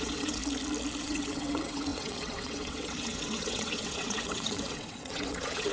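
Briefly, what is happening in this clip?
A man urinating.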